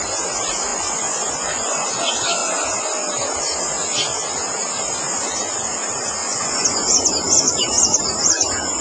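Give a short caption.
Steady high-pitched chorus of insects.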